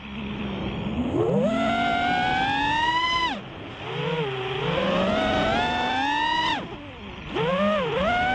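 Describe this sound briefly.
Brushless motors and 5-inch propellers of an FPV freestyle quadcopter on 6S (Emax Eco 2207 1700kv motors, Gemfan Hurricane 5146 props), whining in pitch that rises and falls with the throttle.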